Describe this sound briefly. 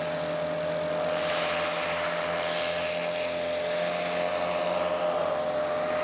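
Two-stroke paramotor engines and propellers buzzing as the gliders fly low passes, their pitch rising and falling repeatedly as they throttle and pass by. One steady high tone holds underneath throughout.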